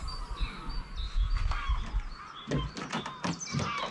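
Several sharp clicks and knocks in the second half as a folded Kettwiesel Evo recumbent trike is handled in a car boot. A low rumble sounds in the first two seconds, and small birds chirp in the background.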